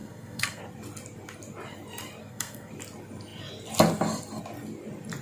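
A spoon spreading a wet, chunky chicken-and-vegetable filling over dough in a baking mould: a few faint taps and knocks, the loudest about four seconds in.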